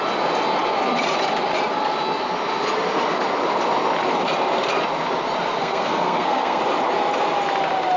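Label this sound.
tram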